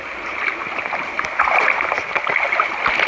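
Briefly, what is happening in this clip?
Someone wading across a flowing river in sandals.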